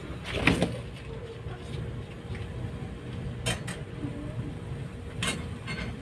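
A few faint, scattered clinks and knocks of kitchen utensils being handled, the most distinct about half a second in, over a low steady background hum.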